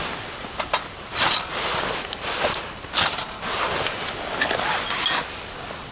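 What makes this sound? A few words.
ferro rod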